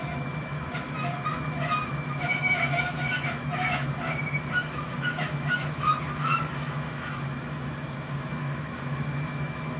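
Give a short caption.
Glassblowing furnace running with a steady roar.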